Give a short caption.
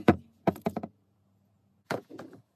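Small clicks and scrapes of hand work on plastic and metal parts.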